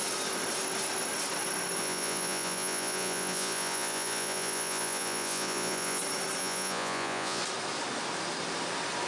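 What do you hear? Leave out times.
Hwacheon Hi-TECH 450AL YMC CNC turning center cutting metal: a steady machining whine with high ringing tones from the spindle and cutting tool.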